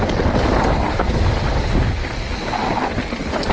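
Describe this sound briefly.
Wind buffeting the microphone over a constant rumble and rattle of a mountain bike running down a rough dirt trail, with many small knocks from the bike.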